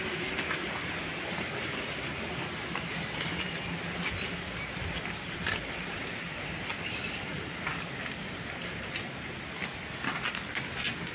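Garden ambience: a steady low background hiss with a few faint, short bird chirps, and a quick run of clicks and light knocks near the end.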